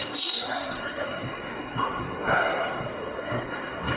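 A basketball being dribbled on a hardwood court, a dull bounce roughly every half second to second, over the murmur of an indoor arena crowd. A short, loud, high-pitched squeak sounds near the start.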